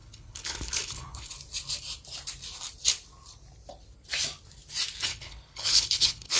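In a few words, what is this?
sandpaper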